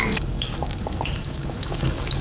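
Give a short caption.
Breaded pork cutlets deep-frying in hot oil, crackling and sizzling.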